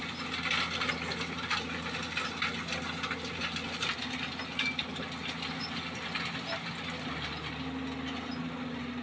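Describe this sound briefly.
Kobelco hydraulic excavator's diesel engine running steadily under working load as it digs and swings, its note shifting a little.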